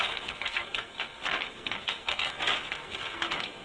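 Parchment paper and adhesive tape handled close up: dense, irregular crackling and rustling as the paper is pressed, folded and taped down.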